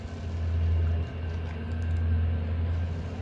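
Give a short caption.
Car ferry's engines running with a steady low drone, over a faint hiss of water and wind, as the boat comes in slowly toward the slip.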